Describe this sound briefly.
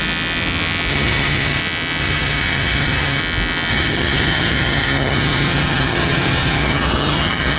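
Electric hair trimmer with a T-blade running with a steady high-pitched buzz as it cuts along the hairline at the temple and sideburn.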